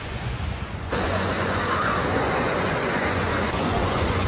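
Steady rush of water from a water-park wave pool, with waves washing in and a waterfall pouring, under faint distant crowd voices. A little over half a second in it turns louder and brighter.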